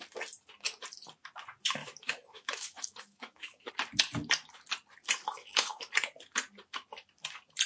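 Close-miked wet chewing and lip-smacking of a person eating baked sea bass and rice, with many quick, irregular mouth smacks.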